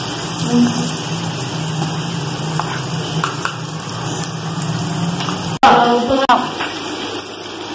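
Onion-tomato masala frying in oil in an aluminium pot, a steady sizzle under a low hum, with a brief voice about five and a half seconds in.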